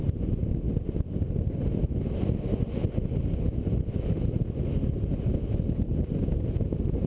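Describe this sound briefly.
Steady low rumble of wind and road noise on a roof-mounted GoPro on a car cruising at highway speed, with no clear engine note standing out.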